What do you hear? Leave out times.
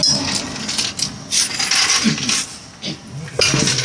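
Metal tools and parts clinking and rattling against each other, with sharp clicks throughout and three longer, louder stretches of rattling noise.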